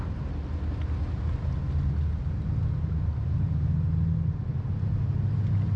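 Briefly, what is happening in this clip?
Boat engines running: a low, steady rumble that shifts in pitch a few times.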